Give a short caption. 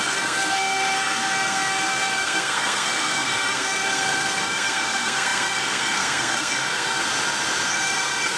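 CNC router spindle (a Makita router on an X-Carve) running steadily as a small end mill cuts into a brass block: an even hiss with a few faint steady whining tones.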